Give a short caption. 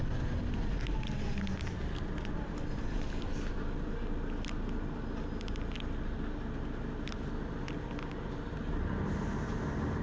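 Mercedes-Benz Citaro city bus standing at a stop with its engine idling, over street noise.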